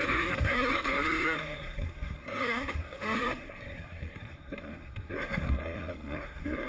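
Motocross bike's engine heard from on board, its pitch rising and falling over and over as the throttle is opened and shut. It drops to a quieter off-throttle stretch about halfway through, then revs up again.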